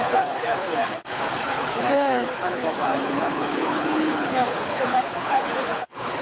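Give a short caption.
Water from a fountain pouring steadily over the edge of a pool, mixed with the talk of people standing around.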